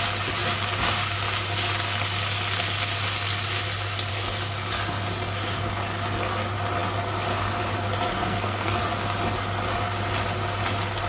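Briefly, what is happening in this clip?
Onions, peppers and tomato paste sizzling in a hot enamelled pot just deglazed with cabbage cooking water, while a wooden spoon stirs through them.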